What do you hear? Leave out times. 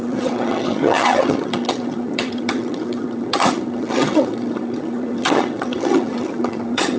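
Plastic screen bezel of a Samsung NP305 laptop being pried off by hand.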